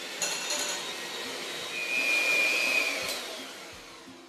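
Electric mixer running, beating eggs and sugar. The motor noise rises to a high, steady whine about two seconds in, then fades away near the end.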